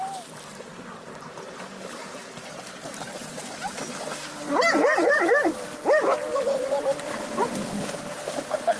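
A dog yelping and whining in clusters of short high cries, the loudest about four and a half seconds in and more near the end, while swimming after an RC boat. A steady thin whine from the RC boat's small motor runs underneath.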